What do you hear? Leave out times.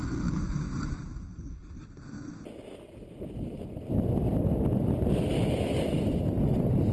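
Wind buffeting an action camera's microphone as the wearer slides down a snowy slope, with a low rushing and scraping of snow underfoot.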